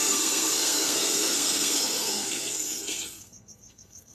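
Electric kitchen mixer grinder running steadily, then switched off about three seconds in and winding down.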